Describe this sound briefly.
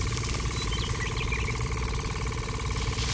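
A steady mechanical hum at an even pitch.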